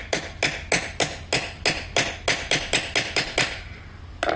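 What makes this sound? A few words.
hammer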